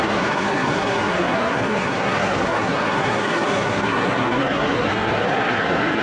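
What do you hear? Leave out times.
Boeing 737-700 on final approach to landing, its CFM56 jet engines giving a loud, steady rush.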